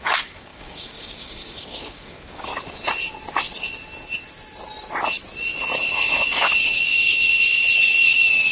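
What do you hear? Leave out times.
Angle grinder running with a thin steady whine, its abrasive disc grinding rust and steel off a hammer head in many short scraping passes.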